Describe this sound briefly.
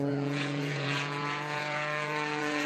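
Propeller airplane engine running loud and steady, a droning stack of tones that slowly drops a little in pitch as the plane moves past.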